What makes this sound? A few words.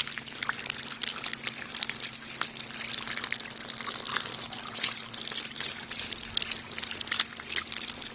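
water flow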